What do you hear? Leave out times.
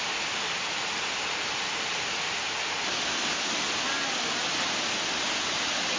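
A 73-foot limestone waterfall running at full flow after heavy rain: a loud, dense, steady rush of falling water.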